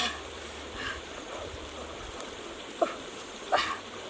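Short, sharp animal yelps: one right at the start, then two more close together about three seconds in.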